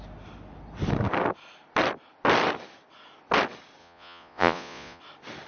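Five puffs of breath blown straight into a Canon EOS M50's built-in microphone, picked up as wind buffeting. The first puffs are longer and the last ones short. The camera's wind filter is on but does not cut the noise at once: it only reacts once wind has already come in.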